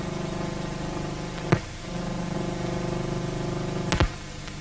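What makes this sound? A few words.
film noise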